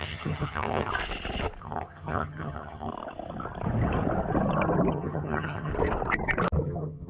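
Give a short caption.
Underwater audio of a spearfishing dive: a low rumble of water with muffled knocks and short wavering squeals.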